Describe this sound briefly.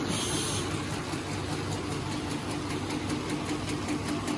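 A C330 sharp V-bottom paper bag making machine running in production: a steady, fast mechanical clatter of its rollers and forming gear.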